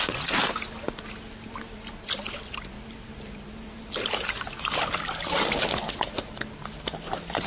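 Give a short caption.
Pike thrashing and splashing in an ice-fishing hole as it is hauled up by hand on a tip-up line, in three bursts of splashing, the last just before the fish comes out of the water.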